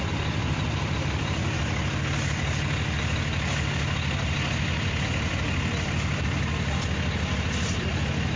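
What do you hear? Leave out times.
Ferry's engine running steadily: a low, even drone with a fast pulse.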